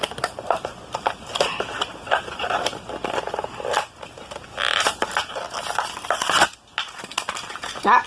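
A Hot Wheels blister pack being opened by hand: plastic and cardboard crinkling and tearing, with many sharp, irregular clicks and snaps.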